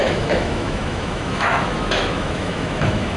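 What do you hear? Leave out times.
A handful of scattered soft knocks and rustles, about six in all and irregularly spaced, from a person shifting in a chair and putting his arms down on a wooden desk, over a low steady room hum.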